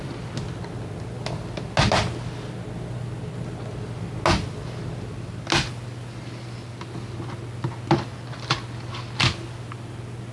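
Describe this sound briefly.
Plastic retaining clips of an Acer TravelMate P453 laptop keyboard snapping free as it is pried out.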